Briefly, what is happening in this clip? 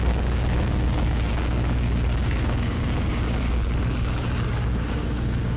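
Diesel-electric locomotive of the State Railway of Thailand hauling a passenger train past close by, its engine a loud, steady deep drone with the noise of the coaches rolling along the track. A faint high whine runs through it.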